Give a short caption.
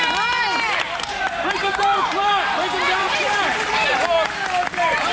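Several voices shouting over one another, coaches and spectators yelling at the wrestlers, over the chatter of a crowd.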